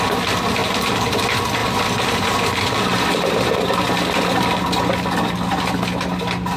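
Electric chestnut-peeling machine running: a steady motor hum with the dense rattle and clicking of chestnuts tumbling inside the drum as they are peeled and fed out of the chute.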